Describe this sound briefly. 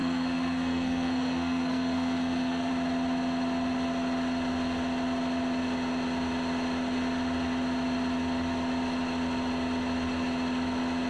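Light propeller aircraft's engine and propeller in flight, a loud, steady drone with a strong hum that holds the same pitch throughout.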